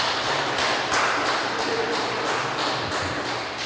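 Low room noise in the church hall with light, scattered tapping and a brief faint voice partway through, slowly fading.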